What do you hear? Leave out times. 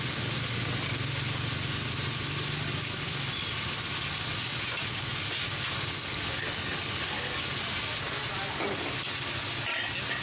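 Mee goreng noodles sizzling and frying in a hot wok while a metal spatula and ladle stir and toss them, with a few sharp metal clinks of the utensils against the wok.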